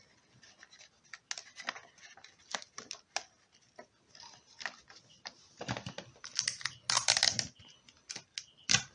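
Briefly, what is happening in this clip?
Sellotape being pulled off and torn from a dispenser and pressed onto a paper model, with the paper rustling and crinkling in irregular bursts, a few of them louder.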